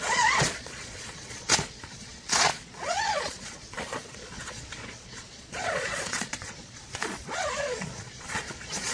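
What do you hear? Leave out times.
Tent door zipper being drawn open in several short pulls, each a rasping sweep, with the tent fabric rustling between pulls.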